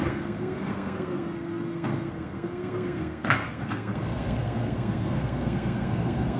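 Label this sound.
tractor engine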